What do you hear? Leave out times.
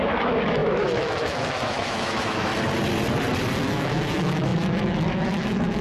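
An F-15 fighter's twin turbofan jet engines, heard as a loud, continuous roar from the jet flying overhead. A slow sweeping, phasing whoosh runs through it as the jet moves.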